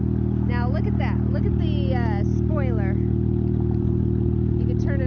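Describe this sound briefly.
Dodge Charger SXT's 3.6-litre V6 engine idling steadily.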